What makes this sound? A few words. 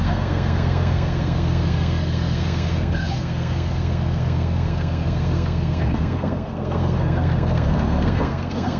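truck engine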